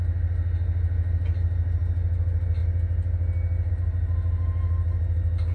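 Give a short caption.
Covered hopper cars of a freight train rolling slowly past, a steady low rumble with faint high steady tones above it.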